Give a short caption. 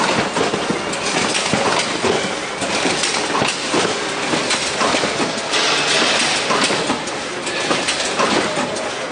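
Marden Edwards BX100FF overwrapping machine running, overwrapping cartons in film: a dense mechanical clatter with many sharp clicks over a hiss.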